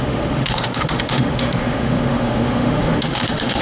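Typing on a computer keyboard: a quick run of keystrokes about half a second in, a pause, then another run near the end.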